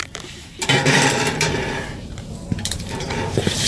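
Handling noise from the camera as it is picked up and set back down: a few knocks and clicks, then rubbing and small clinks.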